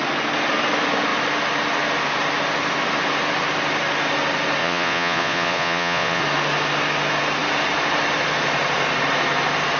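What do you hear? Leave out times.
Mobile crane's engine running steadily while it swings a hoisted sailboat mast.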